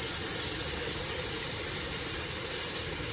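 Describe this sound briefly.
Steady hiss of rain and hail falling, with a few short low thumps.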